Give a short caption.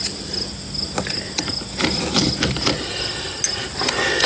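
Steady high insect chirring, like a cricket.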